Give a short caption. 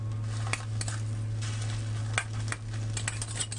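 Metal spatula scraping and clicking against a steel wok as it chops scrambled egg into pieces, over a light sizzle.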